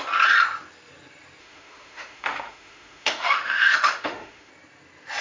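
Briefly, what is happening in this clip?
A steel spoon scraping and clinking in a steel kadhai as fried peanuts are scooped out of the oil and tipped onto a steel plate.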